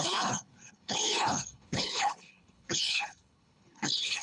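A man coughing in a fit, about five separate coughs roughly a second apart, while smoking a strong joint of cannabis.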